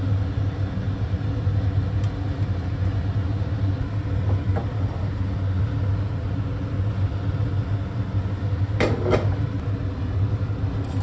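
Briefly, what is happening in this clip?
Steady low hum while oil heats in a nonstick frying pan.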